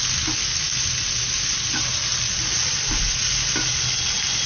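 Chopped onions, green capsicum and tomatoes sizzling steadily in oil and butter in a frying pan. A spatula stirs them, giving a few light scrapes and taps.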